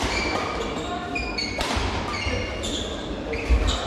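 Badminton rally: players' court shoes squeaking sharply and repeatedly on the hall floor, with several sharp racket strikes on the shuttlecock.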